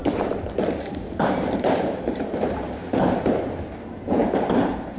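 Fireworks going off: about half a dozen sharp bangs at irregular intervals, each trailing off in a rumbling echo.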